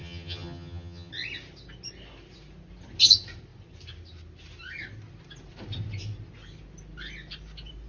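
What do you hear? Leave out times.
A flock of small pet parrots chirping and twittering in short, rapid calls.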